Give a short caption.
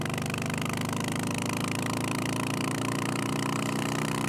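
Harley-Davidson Sportster V-twin with a Vance & Hines VO2 air intake accelerating hard.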